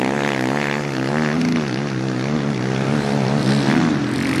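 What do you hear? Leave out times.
Enduro dirt bike engines revving hard on a dirt track, the pitch rising and falling quickly as the throttle is worked.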